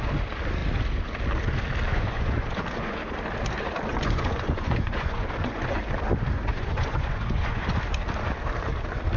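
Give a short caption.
Mountain bike riding down a rocky trail: a steady low rumble of tyres and wind buffeting the action camera's microphone, with scattered sharp clicks and rattles from stones and the bike.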